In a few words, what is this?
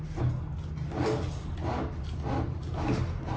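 welding wire spool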